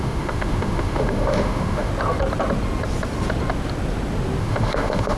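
Small Victorinox pocketknife with stainless steel scales being handled over a wooden table: faint scattered clicks and taps, then a cluster of louder clicks and knocks near the end as the knife is laid down.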